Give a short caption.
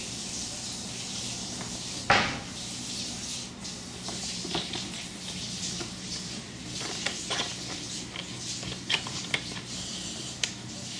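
Metal hardware of a boat launching wheel set clinking and clicking as it is handled and fitted.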